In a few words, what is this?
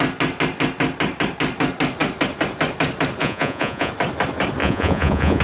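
rattling wall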